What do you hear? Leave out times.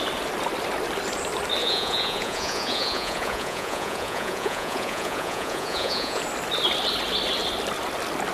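Steady rushing of a flowing stream.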